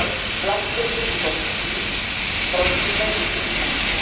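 Steady hiss of steam escaping from Czech Railways steam locomotive 310.093, a small 0-6-0 tank engine.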